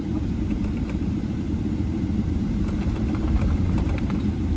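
Steady low rumble inside the cabin of a Boeing 777-300 taxiing after landing, with the engines and airflow making a constant drone and a faint hum.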